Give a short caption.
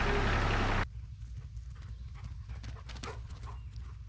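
Engines of a mini excavator and a Ford 1520 compact tractor running steadily close by, in clips that change abruptly a few times.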